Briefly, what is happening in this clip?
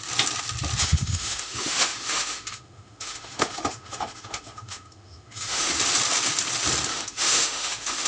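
Light clicks and taps of small boxes being handled and set down.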